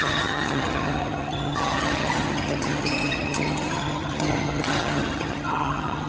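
Badminton rackets striking a shuttlecock in a rally: sharp cracks a second or two apart, the loudest about four and a half seconds in, mixed with brief high squeaks of sneakers on the court floor. A steady low hum runs underneath.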